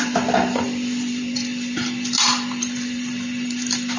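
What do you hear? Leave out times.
Kitchen handling at a metal tray of sliced potatoes.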